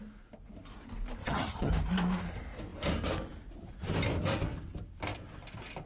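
Tools and objects being rummaged through and shifted by hand: a run of irregular knocks and clanks, with a heavy thump about two seconds in.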